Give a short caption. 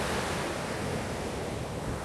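Ocean surf breaking and washing up a sandy beach, swelling and easing with each wave, with wind buffeting the microphone.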